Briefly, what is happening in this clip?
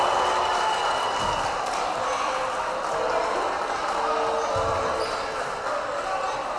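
Basketball being dribbled on a hardwood gym floor amid scattered shouts from players and spectators.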